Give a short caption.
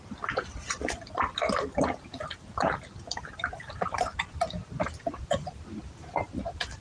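Goat mouthing and swallowing as electrolyte solution is poured from a plastic bottle into its mouth.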